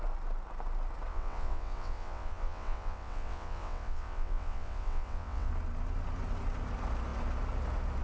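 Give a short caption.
Steady road noise inside a moving car: a low engine drone and tyre noise.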